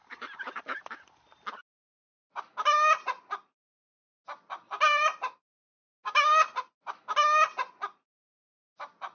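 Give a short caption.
Chickens clucking.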